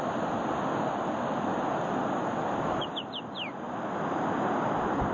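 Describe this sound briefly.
Steady rushing of river water over rocky rapids, mixed with wind on the microphone.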